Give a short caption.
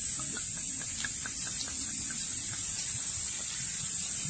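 Insects buzzing in a steady, high-pitched drone.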